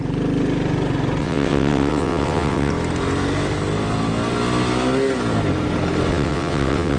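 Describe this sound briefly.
Honda ATC three-wheeler engine pulling away and accelerating.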